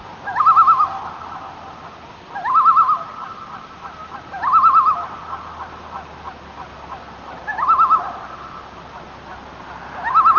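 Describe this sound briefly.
Common loon tremolo.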